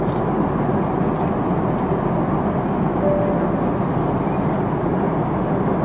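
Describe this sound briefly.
Steady cabin noise of a Boeing 777-200 at cruise, heard in the rear cabin: an even rush of airflow and engine noise, mostly low and middle in pitch, unchanging throughout.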